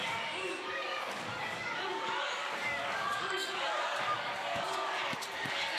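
Basketball dribbled on a hardwood court, its bounces heard over the steady murmur of arena crowd voices and players calling out.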